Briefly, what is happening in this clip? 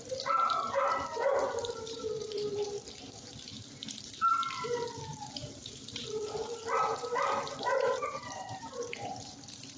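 Shelter dogs barking in quick runs of three or four and howling, the howls falling in pitch, again and again, over a steady hiss.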